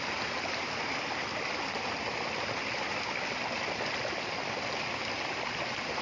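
Steady rush of stream water flowing through and over a mesh net fish trap.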